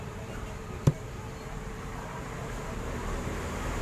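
A single sharp click about a second in as the amplified speaker's power switch is turned on, over a faint steady hiss.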